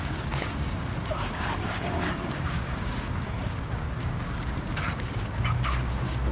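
Young dogs playing and sniffing at each other, giving brief whimpers and squeaks now and then over a low steady rumble.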